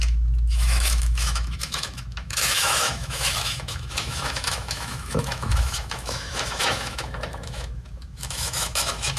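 Leatherman ARC multi-tool's knife blade cutting through something in a series of short strokes, with the strongest stroke a little after two and a half seconds in.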